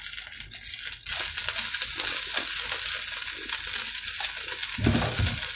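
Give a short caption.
Spatula clinking and scraping in a nonstick wok as pan-fried instant noodles are scooped onto a plate, in scattered knocks and scrapes.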